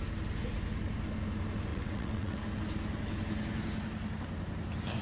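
Car engine idling steadily just after a cold start, following a night below freezing.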